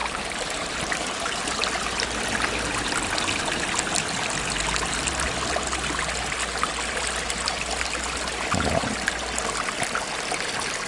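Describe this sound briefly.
Water trickling and running steadily down a small stone-lined garden stream that flows gently toward the next pond.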